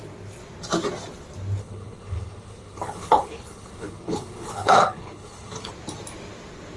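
Hand kneading a stiff whole-wheat flour and semolina dough in a plastic bowl: a few scattered soft thumps and knocks, the loudest about four and a half seconds in.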